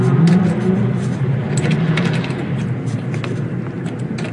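Spanner clicking and clinking on steel bolts while they are turned to draw the ring off an epicyclic reduction hub, the clicks coming irregularly over a low steady hum.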